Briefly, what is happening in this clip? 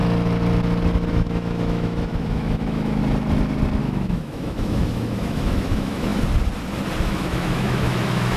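Vintage ski boat's Ford 302 V8 running hard under way, a steady engine note over rushing wind and water.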